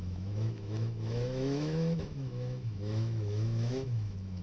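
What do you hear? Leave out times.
Chevy S10 pickup's engine heard from inside the cab, revving up and dropping back again and again while the truck is drifted on snow, over a steady hiss of tyre and road noise.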